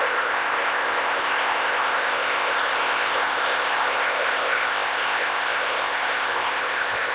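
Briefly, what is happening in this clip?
Large audience applauding steadily after a speech.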